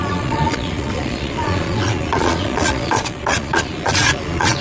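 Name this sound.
putty knife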